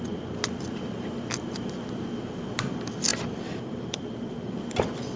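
Steel lock pick ticking against the pin stack of a Master Lock Pro Series 6121 padlock as it is picked with a hook and tension wrench. Sharp clicks fall irregularly, about every second, as the security pins are worked.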